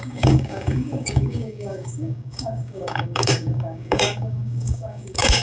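Handling noise from a phone being repositioned: a few sharp knocks and clicks, the loudest a double knock near the end, over a low steady hum.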